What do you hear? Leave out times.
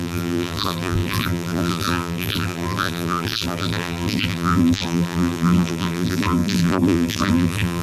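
Close-miked chewing of a spicy pickle: irregular mouth clicks and crunches, bite after bite.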